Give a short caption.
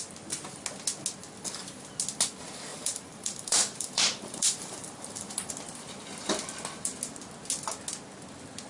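Open wood fire crackling under a pan of roasting chestnuts, with sharp, irregular pops and snaps.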